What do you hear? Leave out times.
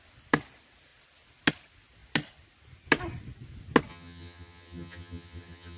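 A blade chopping into wood: about eight sharp, separate strikes at uneven intervals.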